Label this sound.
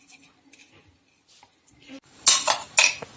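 spice grinder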